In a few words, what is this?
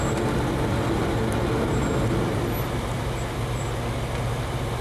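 SUV engine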